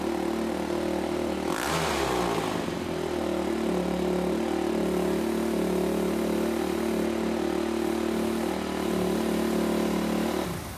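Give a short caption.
Freshly rebuilt 2004 Honda CRF250X four-stroke single-cylinder dirt bike engine, choke on, kicked over several times, each stroke a sharp thud.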